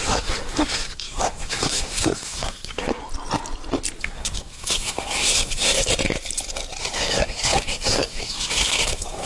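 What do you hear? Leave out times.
Close-miked crunching and chewing of frozen slushy ice, a rapid, steady run of crunches from bites of the icy slush.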